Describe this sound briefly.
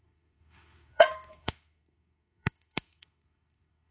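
Small knife cutting through a raw vegetable held in the hand.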